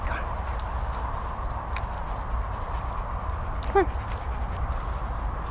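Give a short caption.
Low, steady rumble of wind on the microphone, with a few brief dog sounds as dogs play on grass.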